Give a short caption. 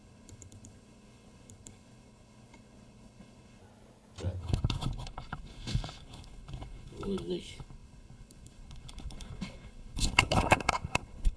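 A steady low hum.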